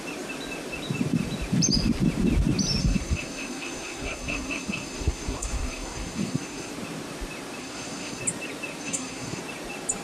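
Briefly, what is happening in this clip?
Outdoor riverside ambience: a steady wash of water and wind with a thin, rapid ticking and a few short bird chirps.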